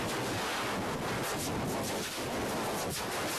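Harsh, heavily distorted audio at constant full loudness: a dense noise with no clear tones. It is a meme logo soundtrack overdriven by video-editor effects.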